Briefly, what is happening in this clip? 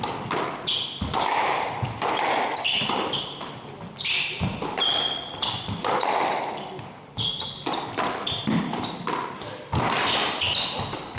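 Squash rally: repeated sharp hits of the ball on rackets and the court walls, with shoes squeaking on the wooden floor.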